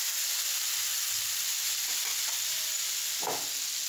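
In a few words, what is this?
sizzling oil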